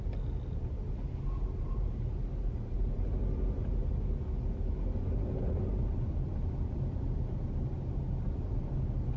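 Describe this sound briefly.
A car's road noise and engine rumble heard from inside the cabin.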